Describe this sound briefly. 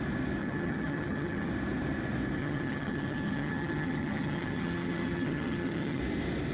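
Steady engine rumble running throughout.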